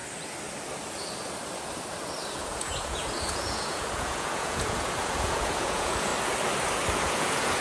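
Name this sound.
waterfall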